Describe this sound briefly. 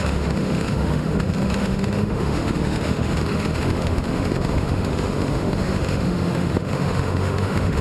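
Mini wedge dirt race car's engine running hard, heard from the open cockpit.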